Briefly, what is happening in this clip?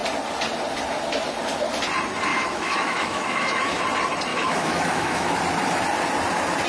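Rotary veneer peeling lathe running as it peels a log into a continuous sheet of veneer: loud, steady machine noise.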